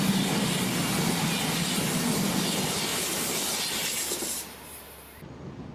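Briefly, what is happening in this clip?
An SBB passenger train running past close by at speed, the loud rolling noise of its wheels on the rails.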